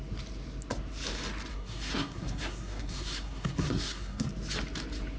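Hand pressing and turning raw fish pieces in a ceramic bowl of dry seasoned crumb coating: faint soft rustling and patting, with a few light taps.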